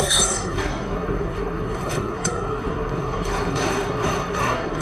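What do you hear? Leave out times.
Hand tools clicking, ticking and clinking on metal while a new front shock absorber is fastened into a Toyota Hilux's wheel well, over a steady hum.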